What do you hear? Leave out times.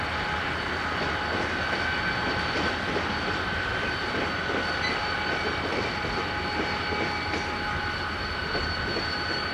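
Union Pacific freight train rolling past.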